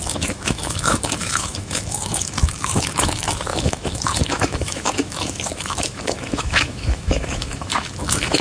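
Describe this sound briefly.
Close-miked biting and chewing of wide, flat tofu noodles in tteokbokki sauce.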